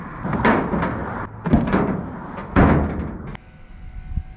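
Three loud knocks and clanks about a second apart as a wooden stick strikes the man lift's basket and straps, each with a short metallic ring, followed by a faint steady hum.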